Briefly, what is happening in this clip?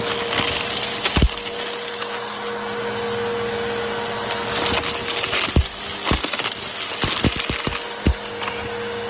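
Scattered clicks and crackles.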